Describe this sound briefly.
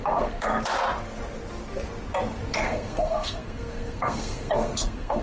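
A wooden spatula scrapes and knocks against a granite-coated non-stick saucepan in irregular strokes, stirring chopped onion in melted margarine. The frying sizzles low underneath, the onion being sautéed over a small flame until soft and fragrant.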